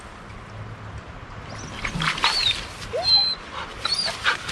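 Black Labrador retriever whining: a few short, high-pitched whimpers that rise and fall, starting about two seconds in.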